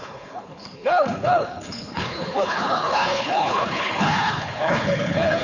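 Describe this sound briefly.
A basketball being dribbled on a hardwood gym floor, with sneakers squeaking many times as players run and cut, in an echoing gym.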